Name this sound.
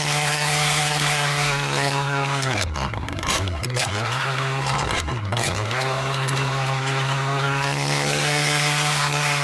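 model aircraft engine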